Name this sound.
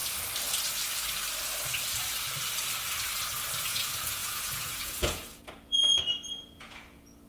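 shower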